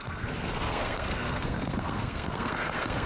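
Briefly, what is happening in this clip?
Mountain bike descending a dirt trail at speed: a continuous rush of wind on the microphone and tyres on loose dirt, with the bike rattling and clattering over bumps.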